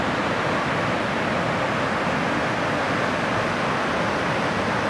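Kamieńczyk waterfall, a tall mountain waterfall pouring over rock: a steady, loud rush of falling water.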